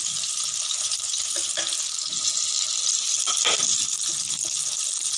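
Chicken burger patties sizzling steadily as they shallow-fry in oil on a low flame, a continuous bubbling hiss. A wooden spatula scrapes or knocks against the pan twice, briefly.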